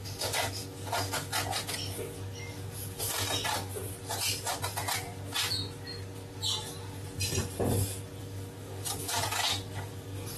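Knife cutting lengthwise through peeled raw aubergines: a scattered series of short, crisp cuts, with a duller knock about seven and a half seconds in. A faint steady hum runs beneath.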